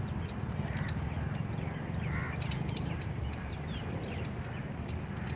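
Marsh ambience: faint, scattered bird chirps from wild waterbirds and short high ticks over a low steady rumble.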